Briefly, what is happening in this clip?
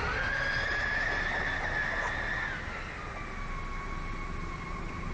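High whine of a 34-inch RC catamaran's twin brushless motors (14.8-volt, 36 mm) running at speed.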